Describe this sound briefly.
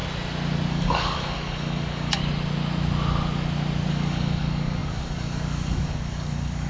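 Wind buffeting the camera microphone, heard as a steady low rumbling hum with a few light clicks and taps.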